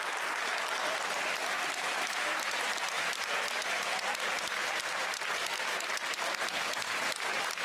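A large seated audience applauding, a dense steady patter of many hands clapping, with single claps standing out more clearly in the second half.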